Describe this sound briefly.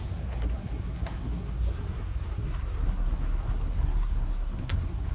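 Road noise inside a moving car's cabin: a steady low rumble from the tyres and engine.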